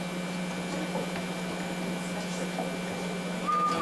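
Live club stage between songs: a steady low electrical hum over faint room noise. Near the end a single high note is held for about half a second.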